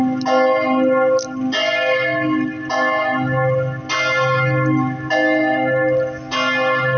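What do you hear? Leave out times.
Church bells swung full circle 'a distesa' in the Italian manner.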